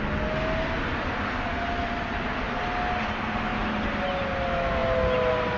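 Outdoor tornado warning sirens wailing, sounding a tornado warning: a steady tone that slowly falls in pitch, with a second siren's tone joining about four seconds in.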